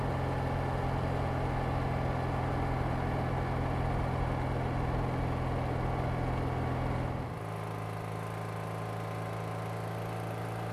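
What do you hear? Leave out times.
BMW R100RS air-cooled OHV boxer twin running steadily under way, a low, even exhaust drone.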